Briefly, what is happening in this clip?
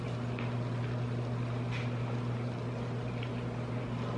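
A steady low hum at one pitch runs throughout, with a few faint clicks of chewing on top.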